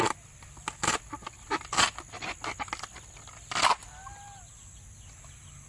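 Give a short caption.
A cleaver chopping into a banana plant's trunk and its fibrous layers being torn away: irregular sharp chops and snaps, in clusters with quieter stretches between. Hens cluck in the background.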